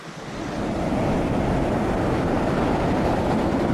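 Wind buffeting the onboard camera microphone of an ocean racing yacht under sail, with rushing sea. It grows louder about half a second in, then cuts off abruptly.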